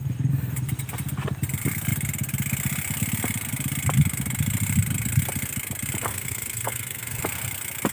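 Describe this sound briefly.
Mountain bike moving along a rough dirt trail: a steady low rumble with many scattered small clicks and rattles.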